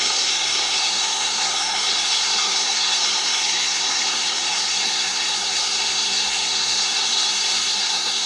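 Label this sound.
steam locomotive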